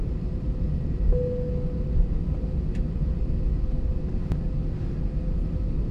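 Airbus A320 jet engines running at low power, heard from inside the cabin over the wing as the aircraft taxis: a steady low rumble with a steady hum that briefly swells about one and a half seconds in.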